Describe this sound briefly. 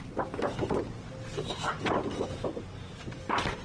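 Sheets of patterned paper being lifted out of a cardboard box and handled.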